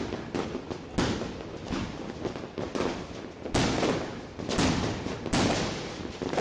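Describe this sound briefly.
Aerial fireworks bursting one after another in a dense, continuous barrage of bangs.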